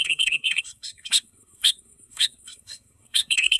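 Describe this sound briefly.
Sooty-headed bulbul (kutilang) calling.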